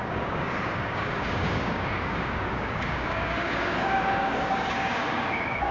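Steady noise of an ice hockey game in an indoor rink: skates on the ice and general arena din, with a few faint voices or calls near the end.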